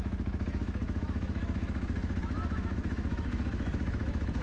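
Motocross bike engine idling close by, a steady, rapid, even pulse.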